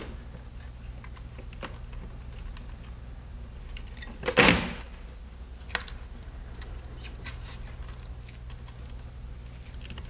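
Small plastic clicks and knocks of a backup battery and its lead wire being pressed into the plastic front case of a Honeywell L5100 alarm panel, with one louder scraping thunk about four and a half seconds in and a sharp click just after. A steady low hum runs underneath.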